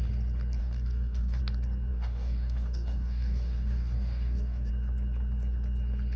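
A domestic cat chewing and biting into a soft sandwich off a plate, heard as faint, irregular wet clicks of chewing, with a single soft knock right at the start. Under it runs a steady low hum.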